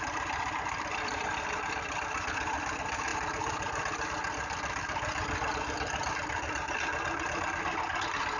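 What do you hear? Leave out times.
Wooden boat's engine running steadily under way, with a fast, even low pulsing.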